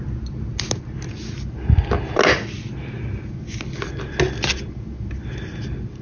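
Small side-cutter pliers trimming the tag end of monofilament fishing line at a hook eye, with the rustle of hands handling hook and line. A few sharp clicks, the loudest about two and a half seconds in, with two lighter clicks near four and a half seconds.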